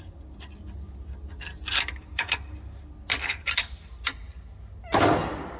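Pry bar clicking and tapping against the clutch adjusting lock tab inside a Versatile 895 tractor's bell housing, as the tab is pried out. About five seconds in comes one much louder clank that trails off over about a second.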